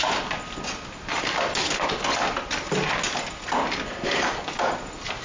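A cat climbing a wooden expanding lattice baby gate: irregular light clicks and knocks as its claws grip the slats and the gate rattles under its weight.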